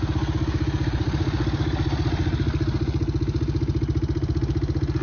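Youth ATV's small engine running at a steady throttle, an even, rapid pulsing note.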